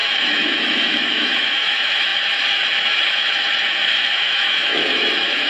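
Steady steam hiss from the Lionel Vision Line Union Pacific Big Boy model locomotive's onboard sound system as it stands, with two short low rumbles, about half a second in and again near the end.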